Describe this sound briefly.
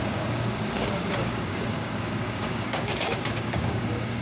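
Rear-loader garbage truck backing up.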